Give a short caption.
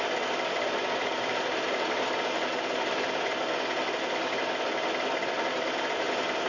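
Film projector running: a steady mechanical whirr and clatter that does not change.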